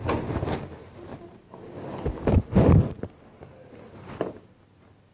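Thin plastic bag rustling and crinkling as it is handled, in two spells, the louder one about two and a half seconds in, followed by a single light click.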